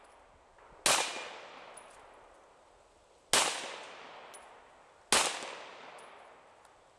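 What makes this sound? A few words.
gun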